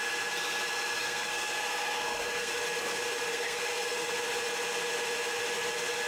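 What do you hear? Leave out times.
Cooling fans of a freshly powered-up Juniper EX4550 network switch running steadily, a server-like whir with a steady high whine.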